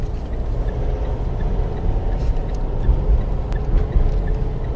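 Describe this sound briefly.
Steady low rumble of a car driving, heard from inside the cabin: engine and road noise.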